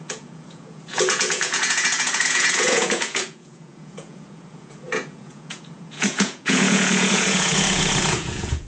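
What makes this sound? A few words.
impact driver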